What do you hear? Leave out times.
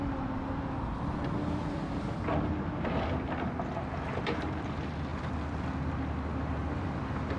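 Komatsu PC240LC excavator's diesel engine running under working load.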